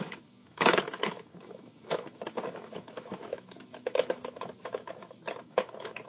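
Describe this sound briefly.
Handling noise close to the microphone: irregular clicks, taps and knocks as objects are picked up and moved.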